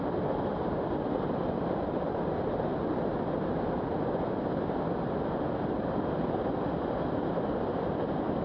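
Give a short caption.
RO-RO freight train of flat wagons loaded with lorries rolling across a railway bridge.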